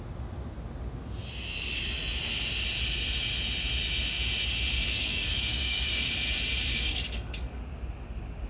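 A cicada calling: a sudden, loud, steady buzz starting about one and a half seconds in, held for about six seconds, then cutting off abruptly, with a couple of faint clicks just after.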